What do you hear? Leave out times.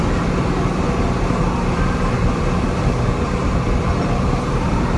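Tractor engine running steadily, heard from inside the cab as an even, constant drone.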